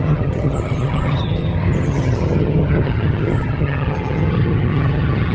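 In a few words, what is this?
engine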